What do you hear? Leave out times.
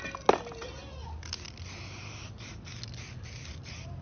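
Aerosol spray-paint can hissing in short and longer bursts.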